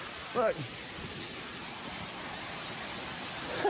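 Steady rushing of a tall waterfall, over 400 feet high, an even hiss of falling water without breaks.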